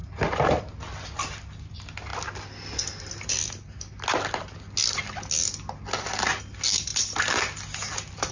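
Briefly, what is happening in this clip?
Plastic wrapping and bubble wrap crinkling and tearing as a package is unwrapped by hand, in short irregular rustles with occasional knocks.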